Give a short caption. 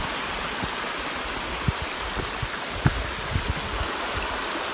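Small stream waterfalls cascading over granite rock into a pool: a steady rushing, splashing hiss.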